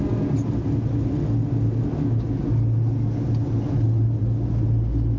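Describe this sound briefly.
Rally car's engine heard from inside the cabin, running hard along the stage with road and wind noise.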